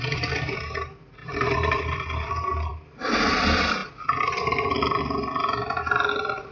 Sound effects > Animals
Recorded myself growling through a paper tube whilst said paper tube was on a empty glass of water. Imitating lions until I pitched it down to sound more monstrous.